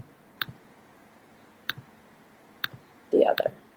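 Four faint, separate computer mouse clicks, each a quick double tick of the button going down and coming back up, spread over about three seconds as files are picked in an open-file dialog.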